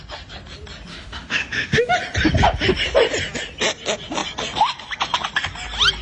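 People laughing in quick breathy pulses, with a few short rising squeaks. The sound cuts off briefly near the end.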